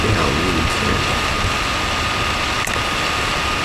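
Steady background hum and hiss with a thin, constant high whine, a brief low murmur near the start, and a single sharp click about three seconds in.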